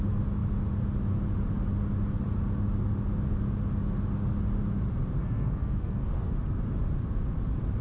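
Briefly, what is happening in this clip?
Inside the cabin of a 2021 Seat Ibiza 1.0 MPI.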